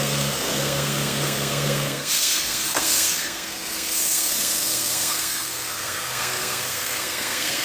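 Robotic press-brake cell with a vacuum suction-cup gripper working: a steady machine hum, with a pneumatic hiss for about a second and a half a little over one and a half seconds in and one sharp click near its middle.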